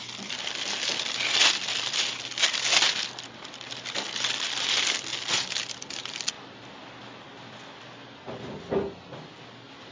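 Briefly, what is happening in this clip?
Packaging crinkling and rustling as it is handled, in irregular bursts.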